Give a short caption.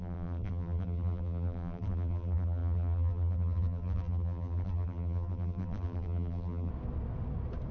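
MAN TGX 440 truck's straight-six diesel engine heard from inside the cab while driving, a steady low drone with road noise. Scattered light clicks and rattles come through over it.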